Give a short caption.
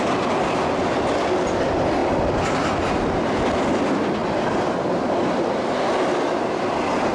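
Freight train cars rolling past on the rails.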